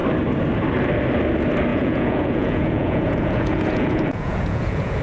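Loud, steady jet engine noise of a Boeing 777 with a faint held hum. About four seconds in, the sound changes abruptly, as at a cut to another recording.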